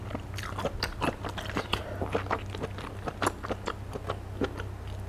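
Close-up chewing and wet mouth clicks of a person eating goat meat, many short smacks in an uneven rhythm, picked up by a microphone clipped near the mouth.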